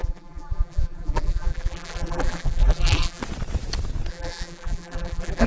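Wind rumbling on the microphone, with scattered light clicks and scuffs.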